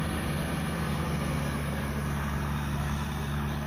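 Kubota M6040 tractor's diesel engine running steadily as the tractor drives through the muddy paddy with its implement.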